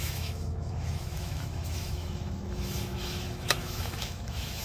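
Handling noise from an ultralight spinning rod and its line over a steady low rumble, with one sharp click about three and a half seconds in.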